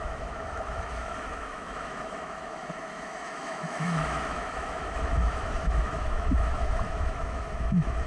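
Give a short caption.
Whitewater rapids rushing around a kayak, with low buffeting and thumps on the camera microphone from wind and splashing water.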